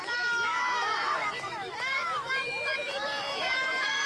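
A group of children shouting and calling out all at once, many high voices overlapping, with some long drawn-out calls near the end.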